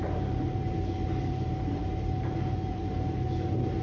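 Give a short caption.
Electrolux W4250S front-loading washing machine running in its prewash, the drum motor turning a duvet load. It gives a steady whine over a regular low pulsing, with a few light knocks from the tumbling load.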